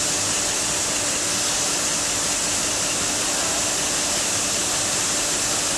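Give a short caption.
Bank of compressed-air atomizing spray nozzles on a bakery conveyor hissing steadily as they mist the dough and the belt before the oven.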